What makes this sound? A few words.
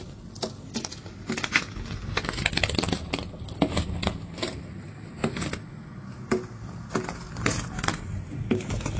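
clicking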